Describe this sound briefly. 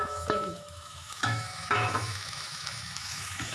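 Okra pieces sizzling in hot oil and masala in a kadai as they are tipped in and stirred with a wooden spatula.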